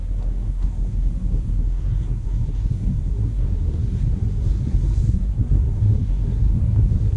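Low, steady rumble inside the cabin of a 2015 Volkswagen Golf GTE pulling away, its 1.4 TSI petrol engine running in Battery Charge mode to recharge the hybrid battery, with the tyres rolling over a brick-paved street.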